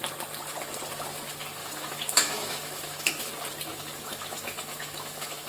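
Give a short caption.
Colocasia curry bubbling steadily at a boil in a metal wok, with a few sharp metal clinks against the pan.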